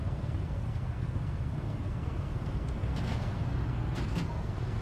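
Steady low rumble of street traffic and engines, with a few light metal clicks of barbecue tongs against the grill about three and four seconds in.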